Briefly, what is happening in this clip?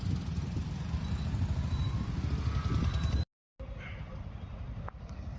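A group of motorcycles running together with a steady low engine rumble.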